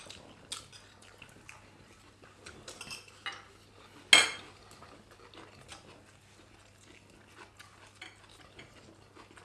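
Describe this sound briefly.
Metal forks and knives clinking and scraping against ceramic dinner plates as two people eat, in irregular short clicks.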